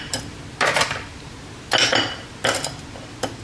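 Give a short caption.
Metal kitchen tongs clicking and tapping against a clear plastic container and a ceramic plate as frozen croissant dough pieces are picked out and set down, one sharp click after another.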